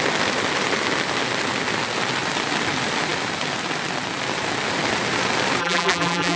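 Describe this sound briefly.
Heavy rain pouring down in a steady, dense hiss, mixed with floodwater rushing across a road.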